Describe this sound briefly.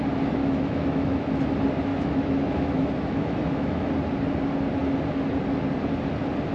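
Steady road noise of a car driving at an even speed, tyre and engine noise with a constant low hum at one pitch, heard from inside the cabin.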